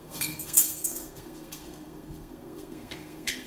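A few sharp clicks and clinks of a fork on ceramic bowls and a plastic pill bottle being handled at the table, the loudest about half a second in, over a steady low hum.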